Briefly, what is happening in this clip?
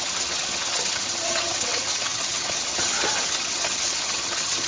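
Bite-sized chicken pieces sizzling steadily in a nonstick skillet turned down to low heat.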